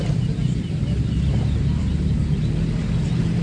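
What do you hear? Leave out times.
A motorboat engine running steadily with a low hum, over small waves washing on the sand.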